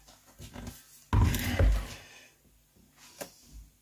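Handling knocks of a Thermomix's stainless-steel mixing bowl as it is lifted out of its base: one heavy thunk about a second in that rings briefly, with a few faint knocks around it.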